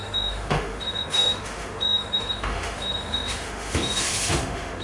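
Electric oven's timer beeping, a high double beep about once a second. Over it come a few knocks and a rustle as crusty baguettes are lifted out of the oven and set on a wire rack.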